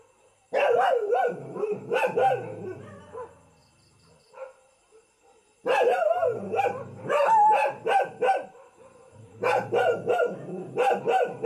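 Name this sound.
dog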